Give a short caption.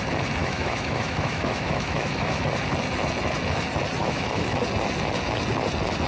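Rock crusher running and crushing stone: a steady heavy machine drone under a dense, continuous clatter of rock.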